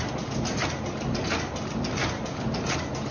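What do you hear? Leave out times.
Semi-hollow rivet making machine running.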